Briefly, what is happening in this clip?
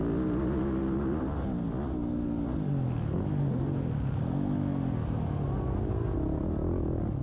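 Four-stroke motocross bike engine with an FMF 4.1 RCT exhaust, revving hard under load.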